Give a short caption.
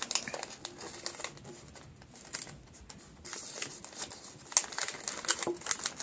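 Origami paper rustling and crinkling in irregular bursts as it is folded and creased by hand.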